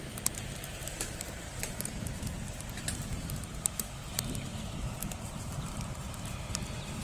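Low, even rumble of a Citilink ATR 72 turboprop rolling along the runway at a distance, growing a little louder near the end. Scattered sharp clicks and ticks sound over it.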